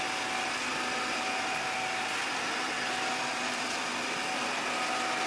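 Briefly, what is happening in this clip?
ILIFE A4 robot vacuum running on a hard floor: a steady whirr of its suction fan and brushes with a thin whine that drops out now and then.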